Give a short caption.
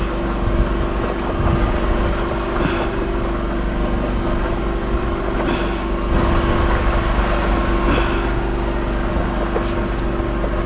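Steady hum of an engine, most likely the diesel generator that powers the fishing platform's lamps, running at a constant pitch.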